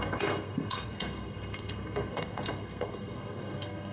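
Metal spatula clinking against a steel plate as fried cauliflower florets are pushed off it into a pan of gravy: one sharp clink about half a second in, then a few lighter taps and clicks.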